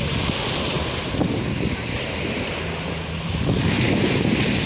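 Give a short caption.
Sea waves breaking and washing over a pebble beach, with wind buffeting the microphone.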